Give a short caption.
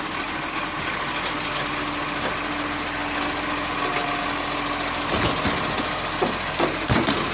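Iveco side-loader garbage truck running at idle while its automated arm grips a wheelie bin, lifts it and tips it into the hopper, with scattered clanks and knocks from the arm and bin.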